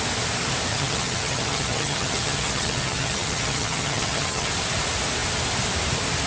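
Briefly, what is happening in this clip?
Heavy rain pouring steadily, a dense even hiss.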